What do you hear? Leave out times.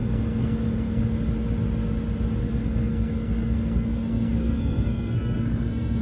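Steady cabin noise of a Boeing 717-200 on approach, heard from a window seat: a low rumble of rushing air and the rear-mounted Rolls-Royce BR715 turbofans, with a steady low hum and faint high whines above it.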